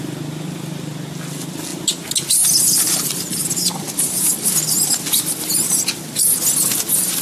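Monkeys scuffling in dry leaf litter: from about one and a half seconds in, a run of sharp clicks and hissy rustling bursts over a low steady hum.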